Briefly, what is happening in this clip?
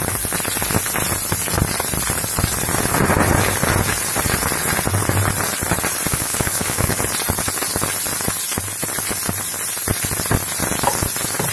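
Sliced onions, green chillies and curry leaves sizzling and crackling in hot oil in a frying pan.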